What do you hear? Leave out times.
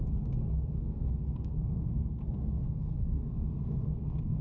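Inside the cabin of an Airbus A330 at the window over the wing during the take-off roll: the Rolls-Royce Trent 700 engines and the wheels on the runway make a loud, steady low rumble.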